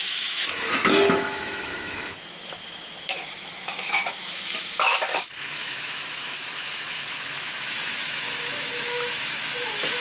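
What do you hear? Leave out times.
Mutton and onions frying with a steady sizzle in an oiled steel wok, stirred with a metal spatula that clicks and scrapes against the pan. A few louder knocks of the spatula on the wok stand out.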